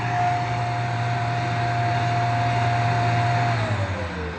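Bissell PowerClean carpet washer's suction motor running steadily, then switched off a little under four seconds in, its pitch falling as it spins down. This comes once the float valve has activated on the full dirty-water tank.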